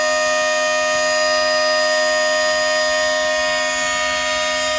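Air horn of a Transnet Class 45 diesel locomotive sounding one long steady blast, several notes at once, heard from inside the cab.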